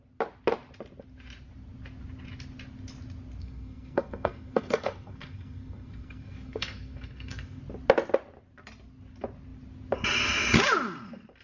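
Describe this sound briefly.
Pneumatic impact wrench hammering 19 mm wheel lug nuts loose in about six short rattling bursts, some winding down in pitch as the trigger is released. Small metallic clicks of socket and nuts come between the bursts over a faint steady hum.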